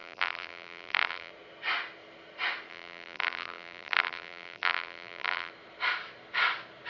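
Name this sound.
model locomotive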